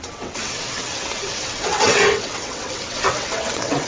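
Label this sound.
water tap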